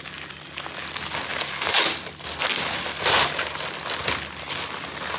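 Clear plastic garment bag crinkling and rustling in a few irregular bursts as it is handled and opened to take a shirt out; the loudest crackle comes about one and a half seconds in.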